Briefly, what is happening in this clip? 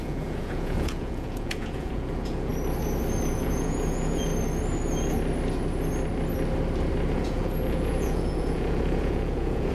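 Autosan Sancity 12LF city bus riding, heard from inside the cabin: its engine and drivetrain drone steadily.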